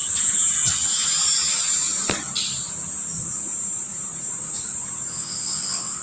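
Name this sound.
crickets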